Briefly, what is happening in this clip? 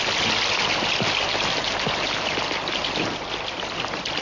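Rain falling.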